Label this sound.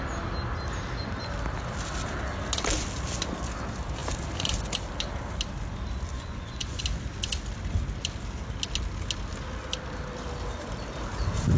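footsteps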